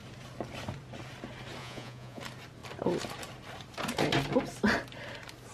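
Clear plastic packaging crinkling and rustling as a sleeved set of embroidered patches is handled and drawn out of a fabric pouch, loudest about three and a half to four and a half seconds in, over a faint steady low hum.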